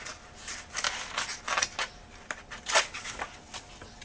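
Paper rustling as a page of a paperback picture book is turned by hand: a run of short swishes, the loudest about three seconds in.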